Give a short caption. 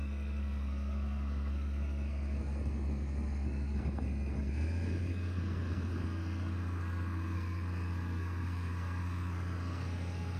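Diesel engine of a Komatsu GD505A-2 motor grader running steadily under load while it tows a caravan on a cable.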